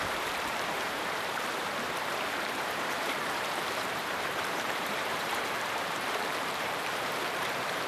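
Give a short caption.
Steady rush of a shallow, fast-flowing river running over stones.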